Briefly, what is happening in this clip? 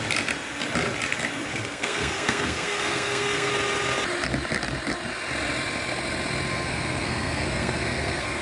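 Electric hand mixer running steadily, its beaters whipping frozen strawberries into a pink foam in a plastic jug. The motor hum holds an even pitch.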